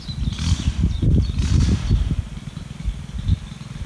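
Irregular low rumble of wind buffeting the microphone in gusts.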